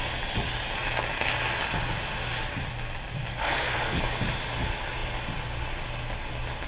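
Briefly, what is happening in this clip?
Frozen sliced steak sizzling in a hot frying pan.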